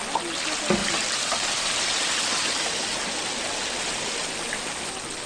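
Chicken deep-frying in hot oil, a steady sizzle, with a couple of light knocks from utensils in the first second or so.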